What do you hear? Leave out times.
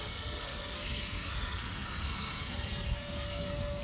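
Radio-control model Mirage delta-wing jet in flight.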